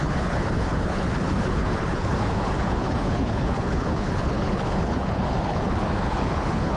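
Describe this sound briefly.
Motorcycle cruising steadily on a highway: wind rushing over the camera microphone, with the engine's steady drone underneath.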